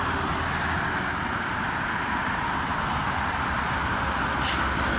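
Steady road traffic noise from passing vehicles: an even low rumble with hiss above it.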